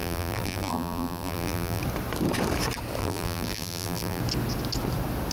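Light rustling and scattered faint ticks of dry pine needles and twigs being stepped on, with a louder rustle about halfway through.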